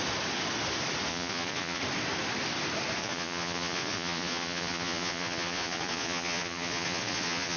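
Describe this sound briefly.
Floodwater rushing through a breach in an earthen embankment: a steady, unbroken rush of churning muddy water cascading over the broken bank.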